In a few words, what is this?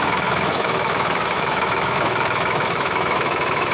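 tractor engine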